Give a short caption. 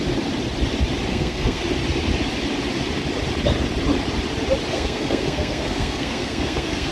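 Steady rush of river water pouring through and below the dam's spillway gates, with wind buffeting the microphone in a low, fluttering rumble.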